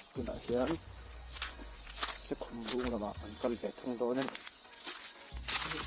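Steady high-pitched drone of insects in the forest, with a person's voice speaking briefly twice and scattered short clicks.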